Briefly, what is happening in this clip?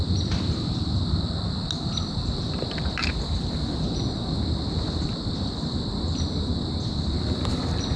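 Steady, high-pitched chorus of insects over a low rumble, with a few faint clicks.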